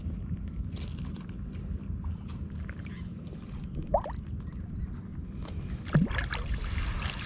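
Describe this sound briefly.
Water sloshing and gurgling in a shallow stream.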